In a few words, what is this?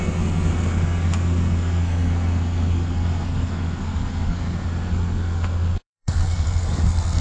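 harvester engine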